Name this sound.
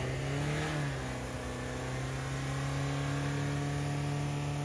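car engine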